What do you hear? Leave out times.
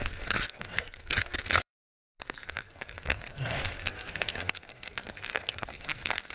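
Ocean surf heard from a waterproof camera at water level.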